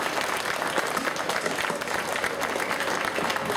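A crowd applauding: a steady, sustained round of clapping from many people.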